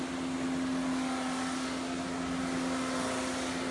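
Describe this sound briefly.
Mattison rotary knife lathe cutting a square treated-pine verandah post.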